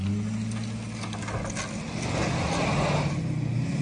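Heavy-duty dual-rear-wheel pickup truck's engine pulling under load as it tows a loaded trailer over railroad tracks, its engine note climbing and growing louder about two and a half seconds in. A few sharp knocks come from the rig about a second in.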